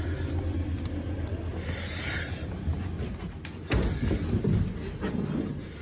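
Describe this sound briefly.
Fire engine's diesel engine running steadily, a low rumble.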